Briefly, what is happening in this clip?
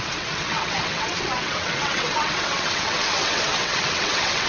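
Steady outdoor background noise: an even hiss with a low, constant hum underneath and faint, indistinct voices.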